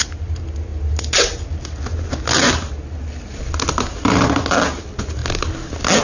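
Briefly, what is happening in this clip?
Brown packing tape pulled off its roll in several short ripping pulls and pressed down onto plastic bubble wrap, which crinkles under the hands.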